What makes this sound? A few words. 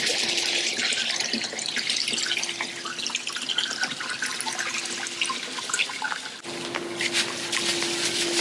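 pouring granules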